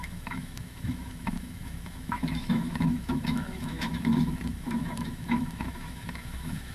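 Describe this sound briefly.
Water slapping and knocking against a small boat's hull, over a low, uneven rumble that surges now and then.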